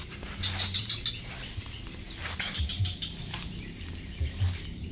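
Insects droning in one steady high-pitched tone, with the soft thumps and swishes of footsteps through tall grass.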